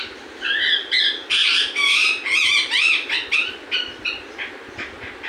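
Green pet parrot calling: a quick run of short, pitched squawks and chirps that swoop up and down, loudest in the middle, then thinning into a few shorter, fainter calls near the end.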